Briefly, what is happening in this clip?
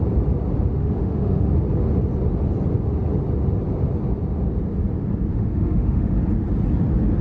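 Airbus A320-214 cabin noise during descent: the steady drone of the CFM56-5B turbofan engines and airflow over the fuselage, heard from a window seat beside the engine.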